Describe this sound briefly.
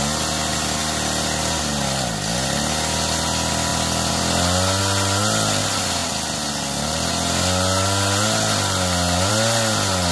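Hydraulic pump of a homemade 1/8-scale Cat 390F RC excavator running with a steady whine, its pitch dipping and swinging back up again and again as the boom, arm and bucket dig and lift soil.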